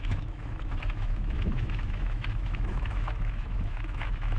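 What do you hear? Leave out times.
Mountain bike tyres crunching steadily over loose gravel, with wind rumbling on the microphone.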